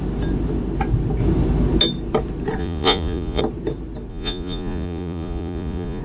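Light clinks of kitchen utensils, about seven sharp clicks over two and a half seconds, the first the loudest, over a low steady hum.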